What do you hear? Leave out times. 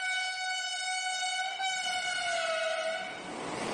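An express train sounding its horn in long blasts.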